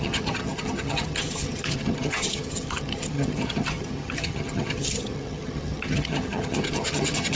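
Scratch-off lottery ticket being scratched: a rapid run of short, faint scrapes across the card's coating, with a brief pause a little after the middle.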